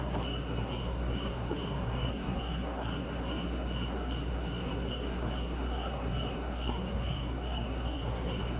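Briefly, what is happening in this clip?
Night insects chirping.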